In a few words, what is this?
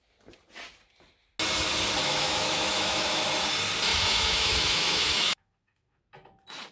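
hammer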